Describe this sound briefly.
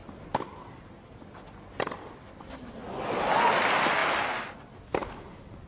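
Tennis ball struck back and forth by rackets in a baseline rally on a grass court.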